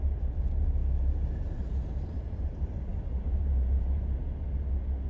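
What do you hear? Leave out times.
Several Liugong single-drum road rollers driving in file, their diesel engines giving a steady, deep rumble.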